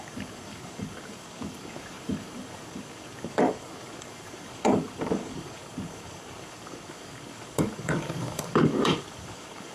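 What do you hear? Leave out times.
Hand tools knocking on wooden posts and boards: a few single sharp knocks.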